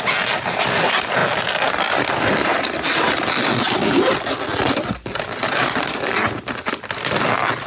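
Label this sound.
balloon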